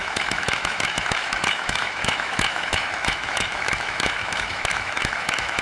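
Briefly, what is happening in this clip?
Crowd applauding at length: dense, steady clapping from many hands.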